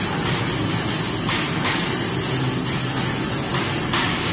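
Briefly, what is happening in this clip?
Automatic turntable pallet stretch wrapper (Yupack T1650F) running a wrapping cycle: a steady mechanical running noise with a thin high whine on top and occasional faint light clicks.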